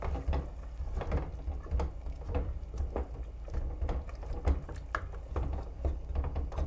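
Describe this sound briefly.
A wooden spoon stirring a pot of chunky lamb-and-chickpea stew as it simmers, with wet sloshing and small ticks.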